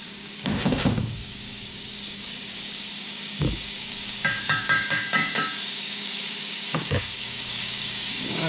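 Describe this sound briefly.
Raw shrimp, peppers, shallots and tasso sizzling steadily in a hot skillet.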